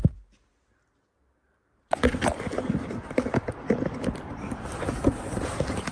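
Irregular knocks, clicks and rustles from a handheld phone being moved about, with a dead gap of total silence for under two seconds near the start.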